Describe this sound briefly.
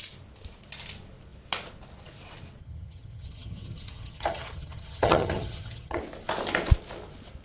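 Plastic wrap crinkling and tearing as it is slit with a knife and peeled off a wrapped stack of bars, in irregular crackles and rips.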